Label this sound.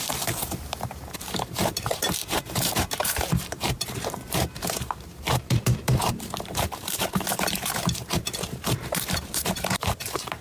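slime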